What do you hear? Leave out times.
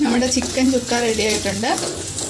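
Steel spoon stirring chicken pieces frying and sizzling in a steel kadai.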